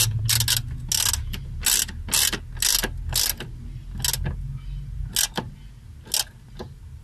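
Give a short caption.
Ratchet tool clicking as it drives in the screw that holds a ground wire to the car body.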